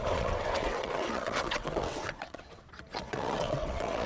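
Skateboard rolling across a concrete bowl: a steady rumble of wheels on concrete with sharp clicks and clacks scattered through. The rumble drops away for about a second near the middle, then picks up again.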